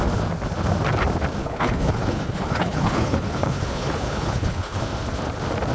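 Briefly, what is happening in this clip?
Heavy storm surf breaking on a beach under gale-force wind, the wind buffeting the microphone into a loud, unbroken rumble with a few sharper gusts.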